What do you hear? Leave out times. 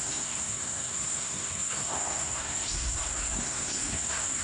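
Steady, high-pitched drone of forest insects.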